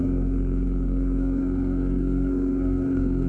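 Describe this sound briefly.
Aerobatic plane's propeller engine running steadily at high power, heard from inside the cockpit, its pitch shifting only slightly through the manoeuvres.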